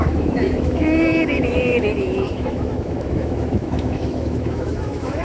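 Passenger ferry's engine running with a steady low hum under the chatter of a crowd, with a high-pitched voice standing out for a moment about one and a half seconds in.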